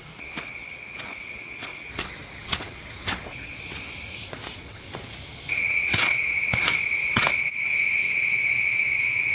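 Steady high-pitched chorus of forest insects, with the repeated dull strikes of a wooden digging stick chopping into loose soil every half second to a second. The sound cuts off suddenly near the end.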